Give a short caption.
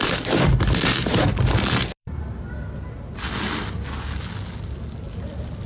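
Hands squeezing and kneading slime, a dense run of sticky crackles and small pops.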